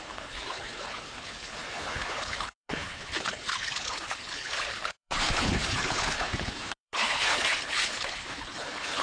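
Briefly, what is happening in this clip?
Outdoor noise of wind on the microphone and open water, in several short clips joined by abrupt cuts.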